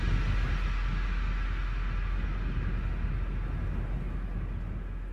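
Wind buffeting a handheld camera's microphone on a moving open chairlift: a steady low rumble with hiss that eases a little toward the end, after a short click at the start.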